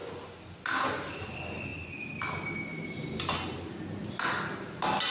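Sharp knocks of a metal ladle against an aluminium wok: one about a second in, one near four and a half seconds, and a quick pair near the end. After the first knock a clear high ringing tone hangs on for about two seconds.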